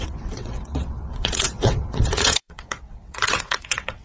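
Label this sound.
slime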